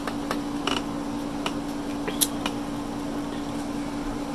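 A person chewing a cheese stick: scattered short wet mouth clicks, about half a dozen, mostly in the first half, over a steady hum.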